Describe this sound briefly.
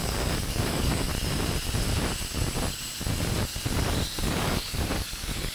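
Handheld electric angle grinder grinding a white stone elephant statue: a dense, steady grinding noise, strongest in the high pitches, with many short dips as the disc eases off and bites into the stone again.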